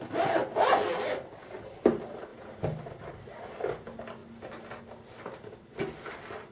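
Zipper of a semi-rigid gimbal carrying case being pulled open in several strokes, with the case rubbing and shifting on the table. The loudest zipping comes about half a second in, followed by softer scrapes and a few light knocks.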